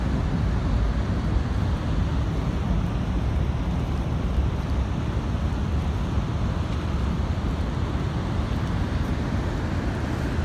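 Steady rushing roar of the Rhine Falls and its churning river water, with a deep rumble underneath.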